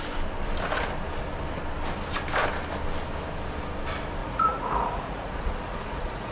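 Plastic bag rustling and crinkling in short bursts as a whole fish is pulled out of it, with one short beep about four and a half seconds in, over a steady low kitchen hum.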